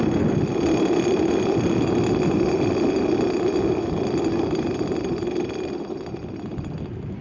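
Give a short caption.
Great Orme Tramway's steel haulage cable running over the track pulleys between the rails.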